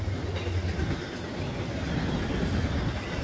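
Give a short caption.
BNSF double-stack intermodal freight train's well cars rolling past.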